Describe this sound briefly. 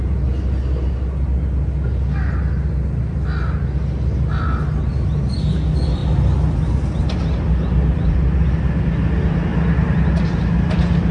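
A distant engine's low rumble grows steadily louder.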